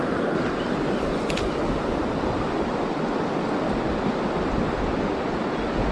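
Steady rush of a shallow river flowing over a gravel bed, with wind buffeting the microphone. One brief click about a second in.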